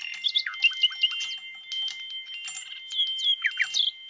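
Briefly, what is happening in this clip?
Wind chimes ringing, several tones held and overlapping, with short bird chirps scattered between them.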